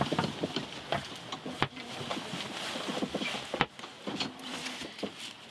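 Cabin noise of a sailboat under way: a steady hiss with scattered clicks and knocks. A sharper knock comes about two-thirds of the way through.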